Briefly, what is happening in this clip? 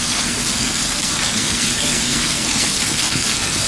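Steady hiss of water falling and splashing at an ice-covered waterfall, even throughout.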